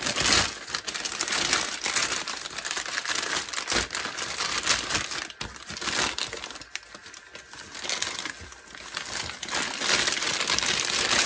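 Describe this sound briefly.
Thin clear plastic bag crinkling and rustling irregularly as hands pull at it and work it off a ring stretcher/reducer.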